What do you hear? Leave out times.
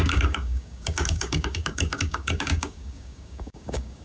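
Mechanical keyboard typing on C3 Equalz Tangerine v2 linear switches (67 g) in a Keychron K6. Some keys are lubed with Krytox 105 and filmed, the rest stock. Dense runs of key strokes come in spells, with a few short pauses.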